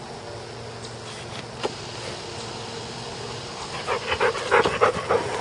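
A dog panting in quick, short breaths, starting about four seconds in after a few seconds of near-quiet.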